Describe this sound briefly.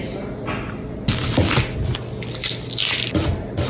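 Kitchen knife slicing through a raw onion on a wooden cutting board.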